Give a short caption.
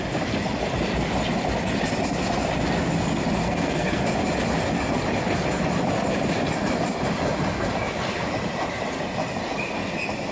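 Freight train wagons rolling past on the track, wheels clicking over the rail joints.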